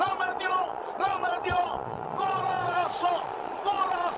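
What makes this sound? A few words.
commentator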